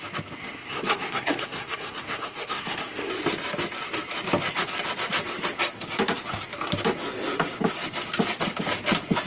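Thin steel palette knife being worked under a heated guitar fingerboard extension, scraping with many small crackles as it pries at the glue joint between fingerboard and top. A few sharper cracks stand out about five and a half and six and a half seconds in.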